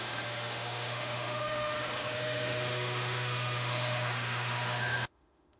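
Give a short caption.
Petrol string trimmer running steadily at high revs while cutting grass and weeds.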